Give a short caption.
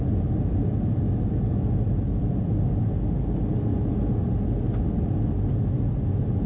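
Steady rumble of an Airbus A321's jet engines and rushing airflow, heard inside the cabin at a window seat over the wing on approach to land, with a faint steady engine whine.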